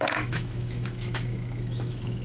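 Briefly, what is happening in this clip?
A handful of sharp metallic clicks and clinks as a hand tool works the screws holding the governor bracket on a Hercules 2½ HP engine's cast-iron block.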